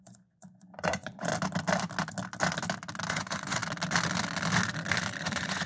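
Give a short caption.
Steel marbles rolling off a wooden feed ramp and clattering into a 3D-printed plastic marble divider.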